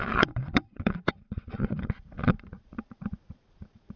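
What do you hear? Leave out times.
Camera handling noise: knocks, scrapes and rubbing on the microphone as the camera is picked up and moved.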